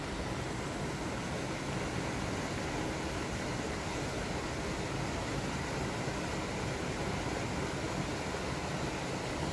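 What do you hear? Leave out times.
Small waterfall on a mountain stream, water pouring over boulders into a pool with a steady rush.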